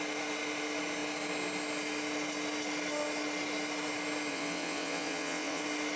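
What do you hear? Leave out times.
CNC milling machine spindle running at a steady pitch while an end mill cuts an aluminium part, with a steady hiss from the mist coolant nozzle.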